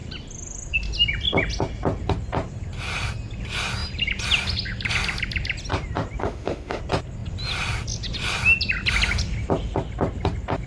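Small birds chirping, over a small metal trowel scraping and smoothing fine sand in repeated short strokes. Runs of quick light taps come about four a second.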